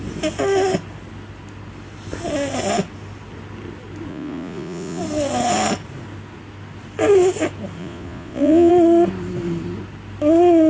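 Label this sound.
dog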